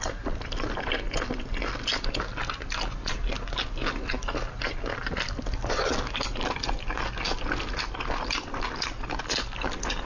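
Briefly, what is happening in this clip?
Close-up mouth sounds of eating wide flat noodles in sauce with shredded cucumber: wet slurping, chewing and light crunching, with many small clicks.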